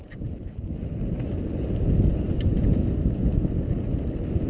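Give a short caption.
Mountain bike rolling fast over a gravel singletrack, heard from an action camera riding along with it: a steady rumble of tyres on gravel and rattling bike parts, with scattered knocks.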